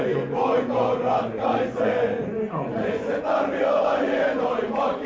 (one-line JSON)
{"title": "Raatin stadion, Oulu, Finland - AC Oulu supporters celebrating a goal", "date": "2020-08-01 18:41:00", "description": "AC Oulu supporters celebrating a game winning goal scored by the home team at the final moments of the first-division match against Jaro. Zoom H5, default X/Y module.", "latitude": "65.02", "longitude": "25.46", "altitude": "1", "timezone": "Europe/Helsinki"}